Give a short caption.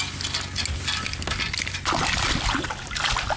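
A low steady hum under a run of about six short, evenly spaced bird calls.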